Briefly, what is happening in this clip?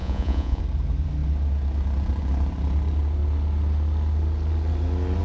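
Race car's engine running hard on track, heard onboard with road and wind noise. The engine note stays steady for long stretches.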